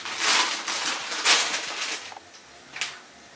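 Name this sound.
plastic bag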